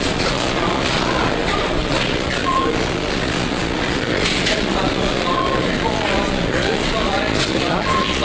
lech, arlberg, rütikopfbahn
At the entrance of the mountain gongola entitled Rütikopfbahn (leading up the mountain Rütikopf). The sound of heavy snow shoes walking inside weared by visitors who also carry their ski sticks, helmets, snowboards and other ski equipment. Permanently the sound of the engine that moves the steel rope.
international sound scapes - topographic field recordings and social ambiences